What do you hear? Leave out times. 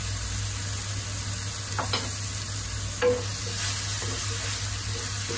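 Chopped spinach and fenugreek leaves sizzling in a hot nonstick pan of masala while a wooden spatula stirs them, with scattered taps of the spatula against the pan. A steady low hum runs underneath.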